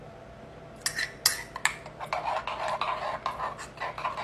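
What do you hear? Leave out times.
Metal spoon clinking and scraping against the inside of a ceramic mug as thick oatmeal is stirred and scooped.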